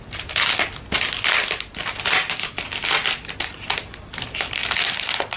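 Plastic packaging of a stencil set crinkling as it is handled and pulled open, in a series of irregular rustling bursts.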